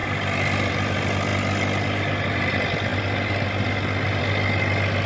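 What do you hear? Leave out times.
Diesel tractor engine, an Eicher 380, running steadily.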